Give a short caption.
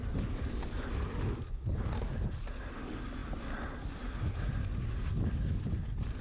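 Wind buffeting an action camera's microphone as a mountain bike descends a dirt trail at speed, with tyres on loose dirt and frequent irregular knocks and rattles from the bike over bumps.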